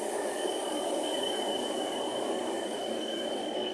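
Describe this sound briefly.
Electric multiple-unit train running along a station platform.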